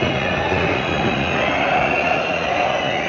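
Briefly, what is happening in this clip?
Football stadium crowd noise.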